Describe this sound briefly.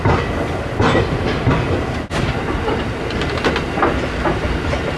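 Grain hopper wagons of a narrow-gauge grain train rolling past, their wheels knocking over the rail joints in a regular clickety-clack over a steady rumble.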